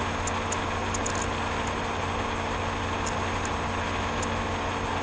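Steady low hum and hiss, with faint scattered ticks.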